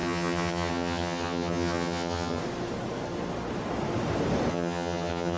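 Heavy surf: big waves crashing and breaking in a rough sea, with wind, a steady dense wash of water.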